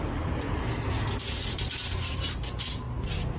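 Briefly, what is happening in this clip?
A metal clothes drying rack clinking and rattling as laundry is hung over its rails. There are scattered light clicks.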